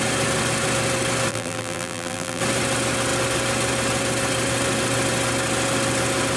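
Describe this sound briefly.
Toyota Matrix engine idling steadily after a fresh oil change, heard from underneath the car beside the oil filter.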